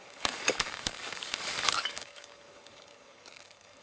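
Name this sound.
glass bottles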